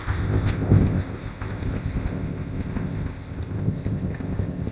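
Strong wind buffeting the microphone, a dense low rumble, with sea waves washing underneath.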